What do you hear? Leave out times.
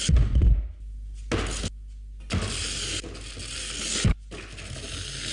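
Light balsa-wood model airframe sliding fast across a wooden tabletop, a scraping hiss, in several short runs with a couple of knocks as it is set down or stops. It is unpowered: no motor is fitted yet.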